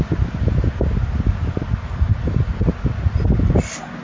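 Shinil SIF-F16 electric stand fan running, its airflow buffeting the microphone in irregular low rumbles. A short click near the end.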